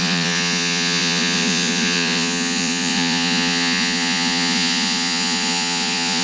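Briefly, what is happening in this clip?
Aérospatiale SA-318C Alouette II's Turbomeca Astazou turboshaft engine starting up: a turbine whine that climbs steadily in pitch as the engine spools up, over a rushing hiss.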